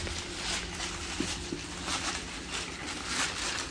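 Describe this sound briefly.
White packing paper crinkling and rustling as a wrapped crystal specimen is unwrapped by hand, with many small crackles throughout.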